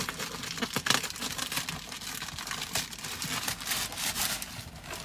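Plastic mailer bags crinkling and rustling as they are pulled open and a boxed item is drawn out of them, in irregular crackles with a sharper one about half a second in.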